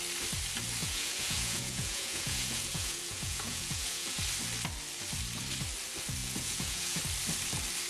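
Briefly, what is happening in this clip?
Spice-marinated chicken pieces sizzling as they fry in a hot pan without oil, stirred with a spatula that scrapes and pushes them around the pan.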